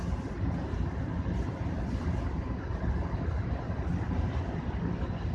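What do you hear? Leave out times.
Electric commuter train running at speed, heard from inside the front car: a steady rumble of wheels on the rails and running gear, with a faint steady whine above it.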